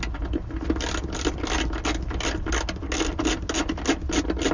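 Socket ratchet clicking in a fast run, about six clicks a second, as the 12 mm bolt of a battery hold-down bracket is loosened.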